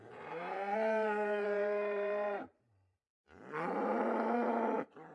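A cow mooing twice: a long moo that rises in pitch at first and then holds steady, and after a short pause a second, shorter and rougher moo that trails off faintly.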